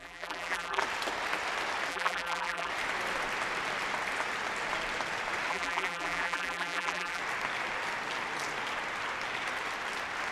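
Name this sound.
audience applause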